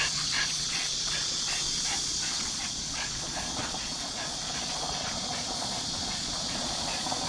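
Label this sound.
dog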